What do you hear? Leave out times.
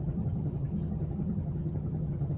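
Ferry's diesel engines running steadily, a deep, even rumble that does not rise or fall.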